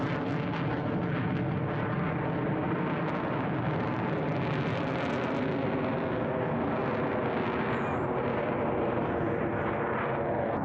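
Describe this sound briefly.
Lockheed Martin F-22 Raptor's twin Pratt & Whitney F119 turbofan engines, a loud, steady jet noise as the fighter maneuvers.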